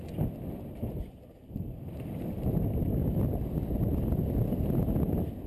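Wind buffeting a helmet-mounted camera's microphone on a fast mountain-bike run down a dirt track: a loud, low rumble that eases off briefly about one and a half seconds in, then builds back up.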